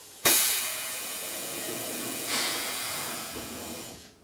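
Sudden loud hiss of compressed air let out from a Keikyu 1500 series train's air system. It keeps up for about four seconds with a second swell about halfway, then cuts off.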